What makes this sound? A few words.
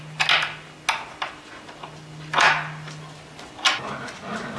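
bolt hardware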